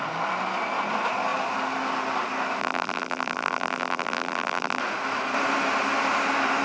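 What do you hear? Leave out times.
Britânia B1000 1200 W blender running, blending frozen kale leaves, pineapple, ginger and water.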